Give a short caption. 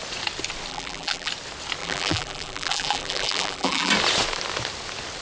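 Rustling of a winter jacket and gloves with scattered sharp clicks and light knocks, the handling sounds of lighting kindling in a small wood stove.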